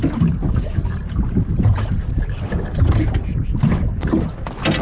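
Wind rumbling on the microphone in a small boat, with irregular low knocks from handling and the hull. A short cluster of sharp clicks comes near the end.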